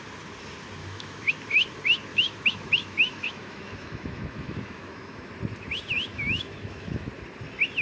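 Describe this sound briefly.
Cockatiel chirping.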